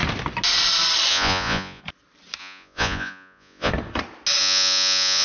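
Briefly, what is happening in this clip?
Angle grinder working square steel tubing clamped in a vise, heard as several short loud bursts that start and stop abruptly.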